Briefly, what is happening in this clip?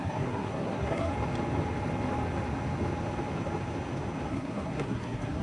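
Hot oil sizzling and bubbling steadily around thick-cut potato fries as they finish deep-frying, the fries now done and being lifted out with a wire skimmer.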